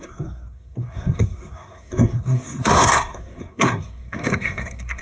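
Wooden knocks and clatter from a child handling a toy kitchen's cabinet doors and toy pots and dishes: a few separate knocks, the loudest about three seconds in, then a short scraping rattle near the end.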